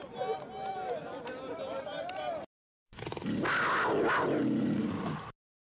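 Voices talking from the sideline, then, after a short silent gap, about two seconds of loud, dense noise that cuts off suddenly.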